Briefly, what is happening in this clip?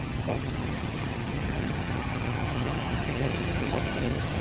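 A pair of GWR Class 802 bi-mode trains running in along the platform on diesel power. The rumble of the underfloor engines and wheels grows louder as the train draws near, with scattered clicks from the wheels over the rail.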